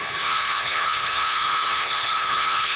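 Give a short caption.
Cordless circular saw running steadily as it cuts through a board: a high motor whine over the rasp of the blade.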